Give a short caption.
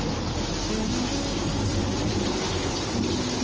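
Steady rain falling.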